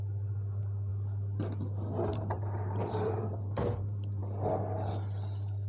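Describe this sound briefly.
Handling noise from a metal amplifier case being turned round on the floor.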